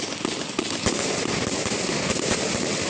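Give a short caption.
Fireworks going off without a break.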